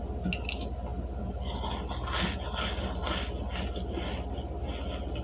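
Someone biting and chewing a crunchy chunk of microwave-baked starch: faint, irregular crisp crunches, over a steady low hum.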